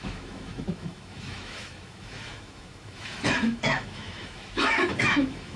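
A person coughing: two sharp coughs about three and a half seconds in, then two more about a second later.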